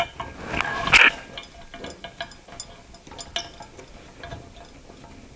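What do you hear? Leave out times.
Scattered metal clinks, taps and rattles as toggle-bolt screws are fitted into the metal wall plate of an articulating TV wall-mount bracket held against the wall.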